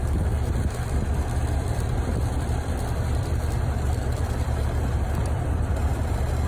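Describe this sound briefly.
Carrier heat pump outdoor unit running: a steady low hum from the compressor and condenser fan, with a few light clicks.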